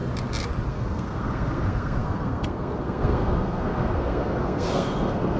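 Road traffic noise mixed with wind buffeting the microphone of a moving bike-mounted camera, a steady low rumble throughout. A short hiss comes about four and a half seconds in.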